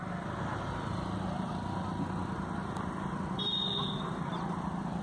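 Steady low drone of a distant motor under outdoor ambience, with a short, shrill, high-pitched tone about three and a half seconds in.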